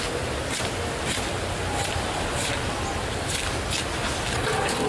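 A knife cutting into the skin and flesh of a scalded pig carcass, heard as a string of sharp clicks, roughly one every half second.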